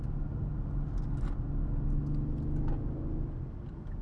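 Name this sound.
car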